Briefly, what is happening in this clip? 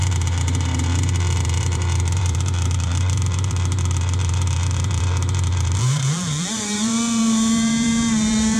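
Two-stroke single-cylinder Zenoah gas engine of an RC hydroplane, heard close up from onboard, idling steadily.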